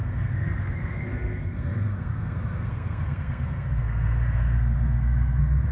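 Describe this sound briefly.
Classic vehicle engines running as they drive slowly past.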